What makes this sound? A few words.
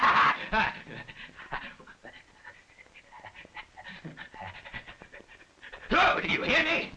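man panting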